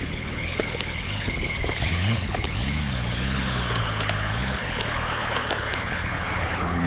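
Sport motorcycle engine at low speed, revved up and down a few times from about one and a half seconds in, then cut off abruptly about four and a half seconds in. After that, a steadier engine tone with road and wind hiss.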